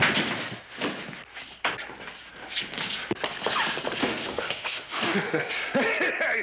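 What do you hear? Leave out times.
Fistfight: a rapid string of punch thuds and slams of bodies against walls and furniture, with scuffling in between.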